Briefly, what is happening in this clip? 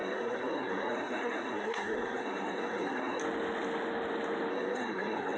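A steady, even hum runs throughout, with a few short sharp cracks.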